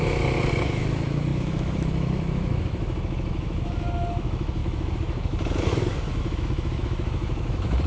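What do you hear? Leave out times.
Kawasaki KLX dual-sport motorcycle's single-cylinder four-stroke engine at low town speed, heard from the rider's seat, its note rising and falling with the throttle.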